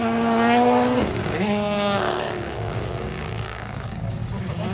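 Toyota GR Yaris Rally1 car's turbocharged three-cylinder engine held at high revs in a drift. The steady tone breaks off about a second in, revs up again briefly, then fades as the car moves away, with the engine note held steady once more near the end.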